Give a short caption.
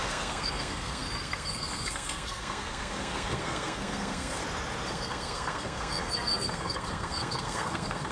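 Diesel heavy equipment running steadily.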